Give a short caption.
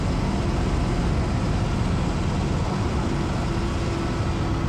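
BMC 1100FE single-deck bus's diesel engine pulling along at road speed, heard inside the passenger cabin as a steady drone mixed with road noise.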